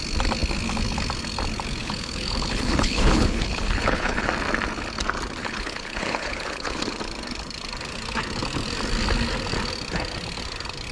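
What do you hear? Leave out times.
Mountain bike ridden along a dirt trail: steady rolling tyre noise with frequent clicks and rattles as the bike goes over bumps.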